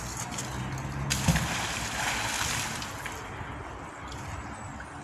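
A fishing magnet on a rope thrown into a river, hitting the water with a splash about one and a half seconds in, followed by a couple of seconds of water noise that fades.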